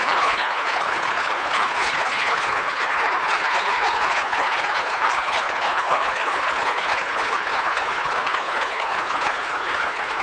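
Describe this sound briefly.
Audience applauding.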